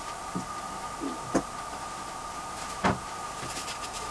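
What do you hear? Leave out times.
Scattered sharp knocks of MDF board pieces being handled and set down on the box.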